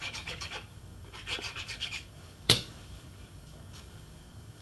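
The nozzle of a glue bottle scratching along cardstock as glue is laid down, in two quick runs of rapid strokes. After a pause comes a single sharp tap, the loudest sound.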